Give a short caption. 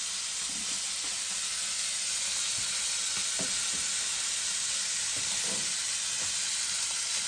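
Food frying in a hot pan, with a steady sizzle and a few faint clicks.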